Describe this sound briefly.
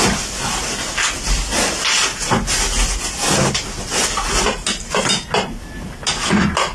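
Handling noises from assembling a gaming chair: scattered knocks, clicks and rustling of plastic wrapping as the seat and armrest are worked by hand.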